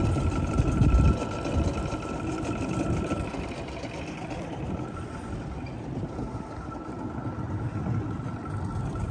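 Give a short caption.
Motorboat engine running steadily.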